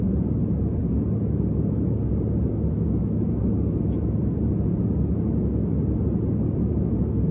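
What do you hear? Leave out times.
Jet airliner cabin noise heard from a window seat in flight: the steady, low rumble of the engines and the air rushing past the fuselage.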